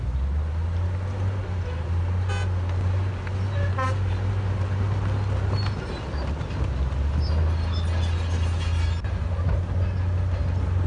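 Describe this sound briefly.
Heavy diesel engines of earthmoving machines running with a steady low drone that shifts in pitch now and then.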